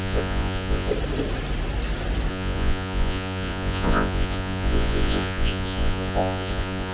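Birds calling faintly in the open air, with a few short high notes, over a steady low background rumble.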